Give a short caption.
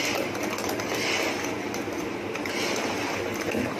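Metal wire whisk beating thick semolina cake batter in a bowl: a rapid, steady run of clicks and scrapes as the wires strike the bowl.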